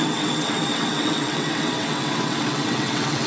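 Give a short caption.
Bosch WFF2000 washing machine spinning up on its final spin, the drum motor's whine rising steadily in pitch as it climbs toward 1000 rpm.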